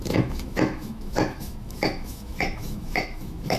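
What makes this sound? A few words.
knife cutting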